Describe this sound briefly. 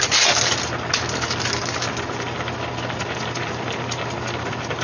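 Kitchen cooking sounds: utensils and food clinking, knocking and rattling against a pan in short scattered bursts, some of them quick runs of ticks, over a steady low hum.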